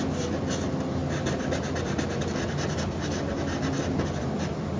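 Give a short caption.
Felt-tip permanent marker scribbling on paper.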